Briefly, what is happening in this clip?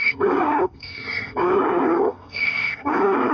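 Donkey braying over and over in hee-haw runs: short, high notes alternate with longer, lower ones.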